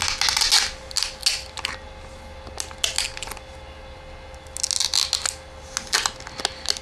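Adhesive tape being peeled off a pack of three series-wired 3.6 V lithium-ion cells: quick crackling clicks in two spells of about two seconds each, with a quieter pause between them.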